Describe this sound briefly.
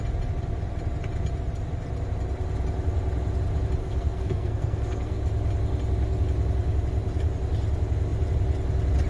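International semi truck's MaxxForce 13 diesel engine running while driving, heard from inside the cab: a steady low rumble with a steady hum above it, and a few faint clicks.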